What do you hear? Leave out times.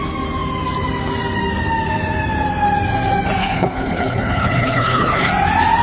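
Emergency-vehicle siren on a slow wail.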